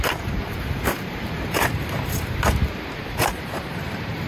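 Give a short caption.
Metal hoe blade chopping into dry, clumpy soil.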